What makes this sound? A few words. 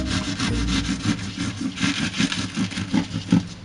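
bread knife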